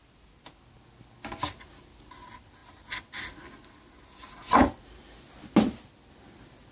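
A record being handled and set onto a vintage turntable's platter: a few soft rubs and scrapes, then two sharp knocks about a second apart, the first the louder.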